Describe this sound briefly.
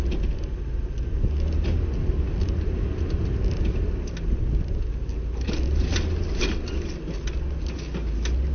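Off-road vehicle driving over a rough dirt track: a steady low rumble from engine and tyres, the engine note rising and falling with the throttle.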